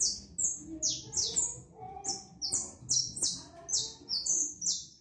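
Saffron finch (canário-da-terra) chirping: a loose run of about a dozen sharp, high chirps, each dropping in pitch, two or three a second, stopping shortly before the end.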